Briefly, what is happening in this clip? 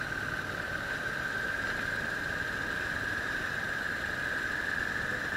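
A motorcycle ride heard through an action camera's sealed waterproof case, muffled: a steady high whine that climbs slightly in pitch over a faint even hiss.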